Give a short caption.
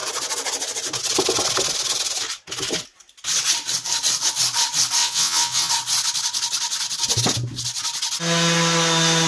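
Sandpaper on a hand block scrubbed rapidly back and forth over hardened body filler on a vise, a fast rasping scratch in quick strokes, broken by a few brief cuts.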